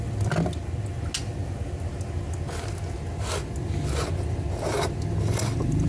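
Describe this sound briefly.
Plastic union nuts on a pool filter's PVC inlet and outlet lines being unscrewed with channel-lock pliers and by hand: irregular clicks and scrapes of plastic threads and tool, over a steady low hum.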